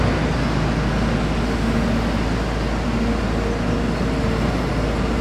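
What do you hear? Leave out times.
Caterpillar 340F long reach excavator's diesel engine and hydraulics running steadily while it works, with a faint whine that comes and goes.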